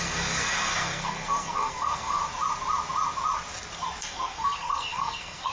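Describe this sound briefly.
Birds singing in short, rapid trills.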